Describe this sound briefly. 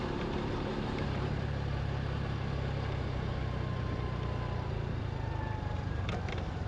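Motorcycle engine running as the bike rides along, with wind noise on the microphone.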